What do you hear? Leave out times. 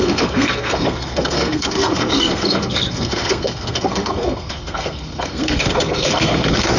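Young pigeons in a wire loft cooing in short repeated calls, several in a row at a time.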